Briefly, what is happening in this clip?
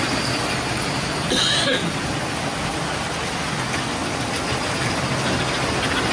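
Several model electric trains running around a layout at once.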